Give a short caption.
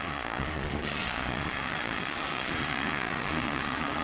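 Destia Rail work train, a Ttm3 track machine hauling wagons, running on the rails.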